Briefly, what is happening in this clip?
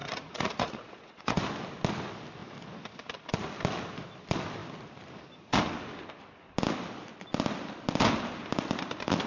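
Fireworks display.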